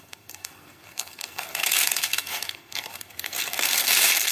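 Thin plastic zip bag crinkling as it is handled and emptied, with small plastic nanoblock bricks clicking as they drop into a plastic tub. The crinkling starts about one and a half seconds in.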